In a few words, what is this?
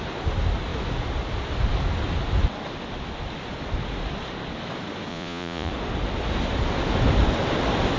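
sea waves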